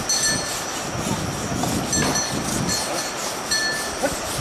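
Short, ringing metallic clinks at the same few pitches, repeating irregularly several times over a steady wash of river water.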